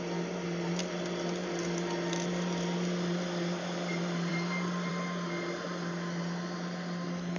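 Bobcat skid steer's diesel engine running steadily at a constant pitch while the machine works its bucket into a felled tree, with a few sharp cracks about a half and one and a half seconds in.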